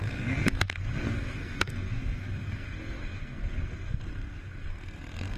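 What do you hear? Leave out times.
Honda CRF450 motocross bike's single-cylinder four-stroke engine, heard from on the bike, revving up and easing off over and over as the rider accelerates and brakes around the track.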